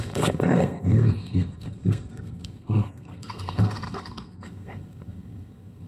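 Small terrier growling and grunting as it chews and worries a rubber toy, loudest in the first second and a half, then quieter and more broken up.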